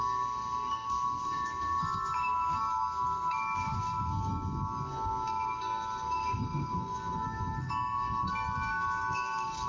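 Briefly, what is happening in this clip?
Wind chimes ringing continuously.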